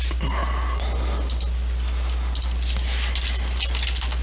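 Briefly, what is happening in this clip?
Computer keyboard typing.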